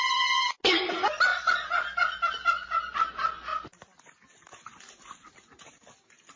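A person laughing in quick, high, rapid bursts for about three seconds, after a steady high tone that cuts off just under half a second in. Then only faint background noise.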